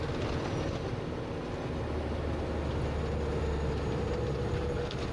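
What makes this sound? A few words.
minibus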